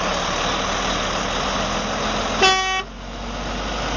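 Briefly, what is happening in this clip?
Semi-truck with a trailer of round straw bales driving by on a snowy road: steady engine and tyre noise with a deep rumble.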